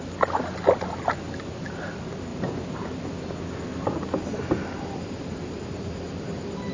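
Light knocks and clicks of gear being handled on a plastic sit-on-top kayak, in two short clusters about half a second in and about four and a half seconds in, over a faint steady hiss.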